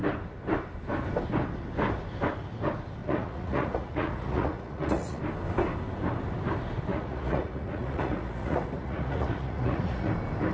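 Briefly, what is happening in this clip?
Passenger coaches of a steam-hauled train rolling slowly past, their wheels clicking over the rail joints in a steady repeating rhythm, over a continuous hiss.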